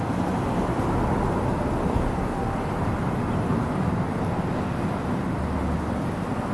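Steady outdoor background noise, a low even rumble with no distinct events.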